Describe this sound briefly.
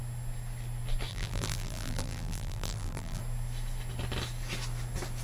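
Glossy photo-book pages being turned and handled, with soft, scattered paper rustles and slides over a steady low hum.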